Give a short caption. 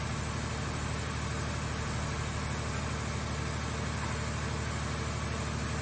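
Car shell baler's hydraulic power unit running steadily with a deep, even hum.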